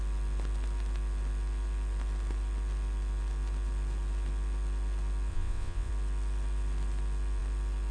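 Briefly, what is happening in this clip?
Steady electrical mains hum with a buzzy stack of evenly spaced overtones, unchanging throughout.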